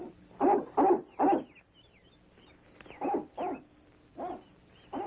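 Large dog barking in short woofs: a quick run of three in the first couple of seconds, then several more spaced out. Faint bird chirps sound in the gap between them.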